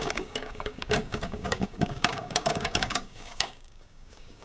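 Quick clicks and rattles of a plastic RC car body shell being handled and lifted off the chassis of an Ofna Hyper 9E electric buggy, dying down about three and a half seconds in.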